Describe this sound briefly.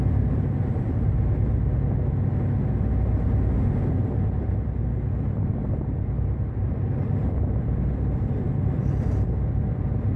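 A boat's engine running steadily, a low rumble with a faint steady tone above it, mixed with the rush of wind and water.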